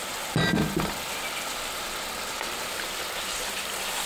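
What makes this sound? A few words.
pouring water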